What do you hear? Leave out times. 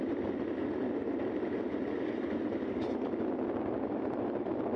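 Motorcycle running along a wet road.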